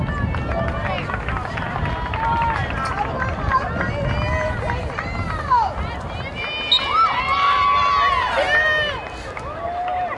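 Spectators chatting indistinctly on the sideline, several overlapping voices with no clear words, louder near the end. A low rumble on the microphone runs under them and fades about halfway.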